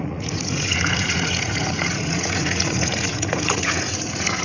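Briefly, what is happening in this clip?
Boiled milk poured slowly from a jug into a pot of grated carrots.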